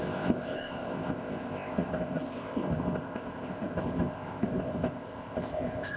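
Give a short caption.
Tatra T5C5 trams rolling past on the rails with a steady rumble of wheels and running gear. A thin, steady high squeal from the wheels runs through it.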